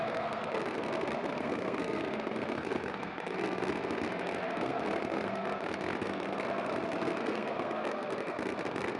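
Dense, continuous crackling of firecrackers going off in the stands, over the steady noise of a packed stadium crowd.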